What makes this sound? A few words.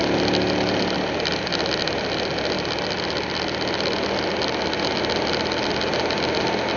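motorcycle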